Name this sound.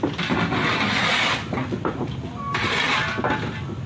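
shovel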